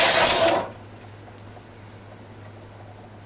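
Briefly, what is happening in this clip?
Singer Mod 155 bulky knitting machine's carriage drawn across the needle bed to knit one row.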